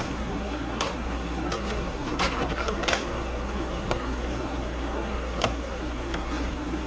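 Scattered light clicks and rubbing as rubber-booted ignition leads are handled and fed through a metal bracket, with a small cluster of clicks about two and a half seconds in and a sharper click about five and a half seconds in. A steady low hum runs underneath.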